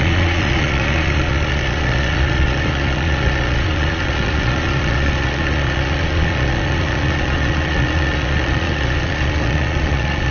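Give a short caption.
Speedboat motor running steadily at an even pitch.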